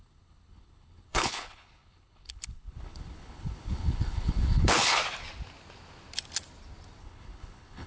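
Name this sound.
pistol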